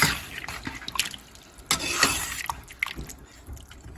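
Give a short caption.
Steel ladle stirring mutton pieces through thin masala broth in a stainless-steel pressure cooker.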